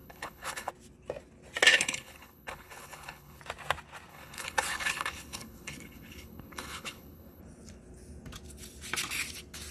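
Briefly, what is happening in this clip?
Hands handling the plastic and cardboard packaging of a portable SSD.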